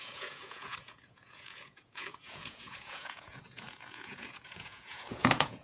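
Lining fabric being trimmed along the edge of a glued leather panel: a faint, uneven rustle and scrape of cutting and handling, with a brief louder rustle near the end.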